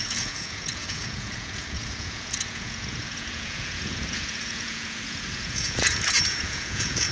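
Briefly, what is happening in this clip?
Street ambience heard from a moving handheld camera: a low, uneven rumble of wind and handling on the microphone.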